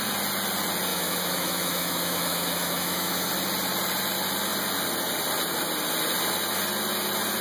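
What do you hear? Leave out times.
Diesel engine of a Vermeer WC2300XL whole-tree chipper running steadily.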